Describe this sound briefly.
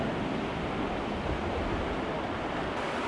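Steady rush of fast-flowing floodwater pouring across a flooded road ford.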